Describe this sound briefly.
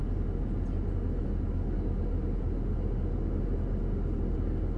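Volgabus-4298.G4 city bus under way, heard from inside the cabin: its Weichai WP5NG200E51 compressed-natural-gas engine runs with a steady low drone, mixed with road and tyre noise.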